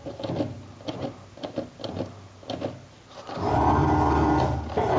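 Electric height-adjustment motor of a Felder AD741 planer-thicknesser moving the thicknessing table. After a few faint ticks, the motor hums steadily from about three and a half seconds in, stops briefly, then runs again.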